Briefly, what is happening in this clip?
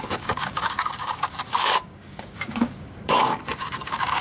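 Steel trowel scraping lime mortar from a bucket and pressing and smoothing it into a hole at the foot of a plastered wall, in repeated short scrapes.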